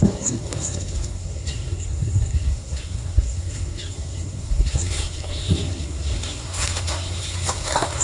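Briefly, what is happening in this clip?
Outdoor waterside ambience.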